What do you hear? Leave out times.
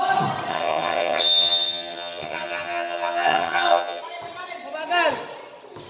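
Shouting from players and onlookers during a basketball game, with a basketball bouncing on the court as it is dribbled up the floor.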